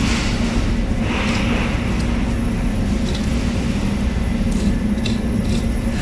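Steady low machinery hum in a commercial kitchen, with a few faint soft scrapes as a knife cuts through raw pork.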